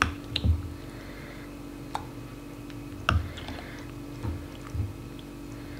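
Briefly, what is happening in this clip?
Metal spoon clinking against the bowl and the glass baking dish as meat ragù is scooped out and spooned in, with soft wet plops of sauce. There are a handful of separate clicks.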